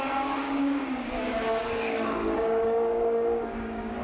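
Formula race car's engine accelerating hard, revving up through the gears. Its pitch drops at a gear change about a second in and again near the end.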